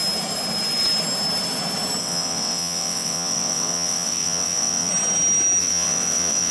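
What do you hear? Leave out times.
Turbomeca Artouste IIIB turbine of an Aérospatiale SA 315B Lama helicopter running during start-up, a high whine that rises slowly in pitch as the engine and rotor spool up.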